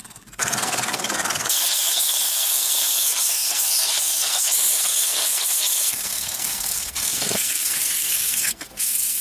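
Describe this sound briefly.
Abrasive sanding of a wooden knife handle.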